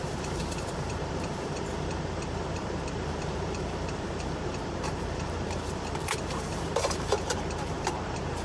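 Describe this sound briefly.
Steady low engine hum heard inside a stopped car's cabin, with a few scattered sharp clicks and taps.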